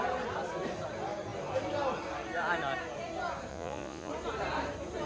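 Many people talking at once: overlapping chatter of a crowd gathered around a table, with no single voice standing out.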